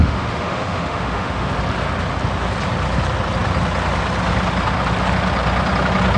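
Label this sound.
truck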